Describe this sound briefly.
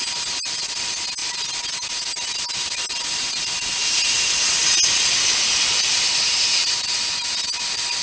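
Horizontal metal-cutting bandsaw running, its blade cutting through steel stock with a steady high-pitched hiss.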